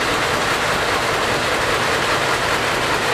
Traffic Sound, Sound from the Factory
Zoom H4n +Rode NT4
New Taipei City, Taiwan, 19 December 2011